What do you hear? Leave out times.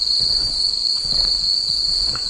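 Night insects chirring in a steady high-pitched chorus.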